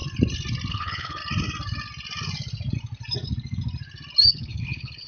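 Small motorcycle engine running at low speed along a rough, rutted dirt trail. A short, sharp high squeak comes about four seconds in.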